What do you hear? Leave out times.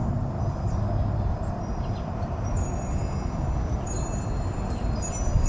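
Wind chimes ringing.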